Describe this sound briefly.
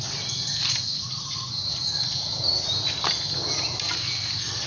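Insects chirring steadily in one constant high tone, over a low rumble, with a few sharp clicks.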